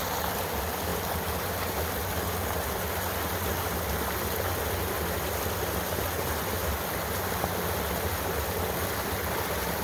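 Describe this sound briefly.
Small mountain creek cascading over rocks into a plunge pool: a steady, unbroken rush of white water.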